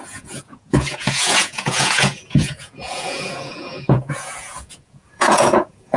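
Card stock sliding and rubbing across the paper-covered work surface as a handmade card is handled and turned, followed by a few sharp knocks and taps in the second half, the loudest about five seconds in.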